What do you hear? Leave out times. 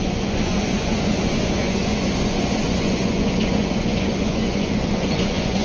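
Steady low drone of the Port Link III car ferry's engines and machinery, heard aboard, with a constant low hum and a few faint clicks.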